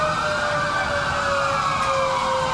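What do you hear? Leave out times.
Several fire-truck sirens sounding together.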